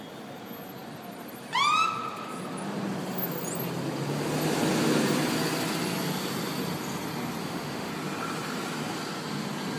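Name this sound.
fire engine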